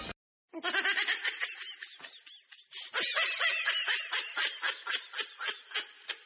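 A person laughing in a long string of quick, rhythmic ha-ha pulses, about five a second, starting about half a second in.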